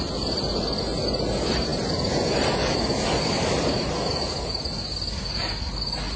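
Steady high-pitched insect drone over a constant, even wash of outdoor noise.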